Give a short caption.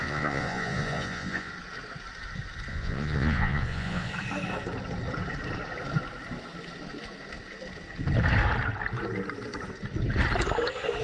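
Scuba regulator breathing underwater.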